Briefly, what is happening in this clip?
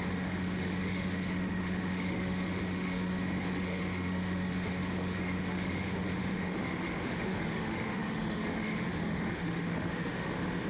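Vehicle cabin sound while driving on a wet road: a steady engine drone under continuous tyre and road noise.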